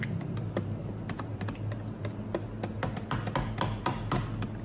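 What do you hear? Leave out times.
Small glass knocked against the rim of a plastic measuring jug to shake out powder, making sharp clicking taps in three clusters.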